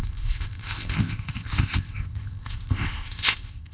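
Pokémon card pack packaging being torn and crinkled open by hand: a run of crackles and rustles, with a sharper snap about two seconds in and a louder one near the end.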